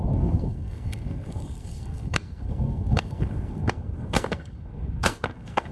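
Shotguns firing on a driven game shoot: a string of sharp shots, several close together in the middle, over gale-force wind buffeting the microphone.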